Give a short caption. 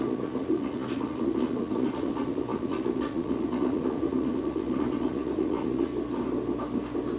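A steady mechanical hum with several fixed tones, with many faint, short ticks and scratches scattered over it.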